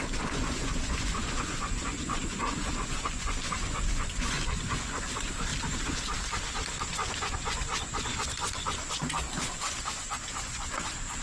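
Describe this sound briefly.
A dog panting hard while running, over the rumble and scattered crackling of bicycle tyres rolling along a dirt trail, with a steady high-pitched tone underneath.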